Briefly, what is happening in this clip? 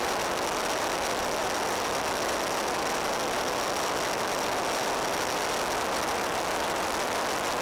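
Electric motor, propeller and rushing air of an EasyGlider RC plane under power, picked up by its onboard FPV microphone: a loud, steady rushing hiss.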